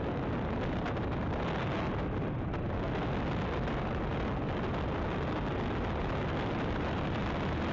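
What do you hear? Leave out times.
Utility boat's engine running steadily and loud while underway, with wind buffeting the microphone.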